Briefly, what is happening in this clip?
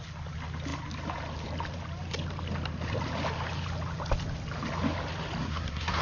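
Kayak moving down a shallow creek.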